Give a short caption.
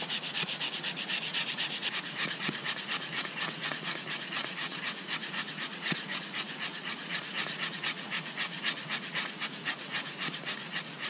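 Fire plough: a hardwood stick is rubbed rapidly back and forth along a groove in a softwood branch, making a fast rhythmic wooden scraping to make an ember by friction. A few sharp knocks of the stick stand out.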